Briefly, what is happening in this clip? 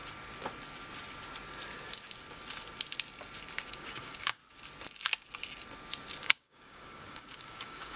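Adhesive central-line dressing being peeled off a training manikin's chest with gloved fingers: faint crackling and tearing of the sticky tape and gauze.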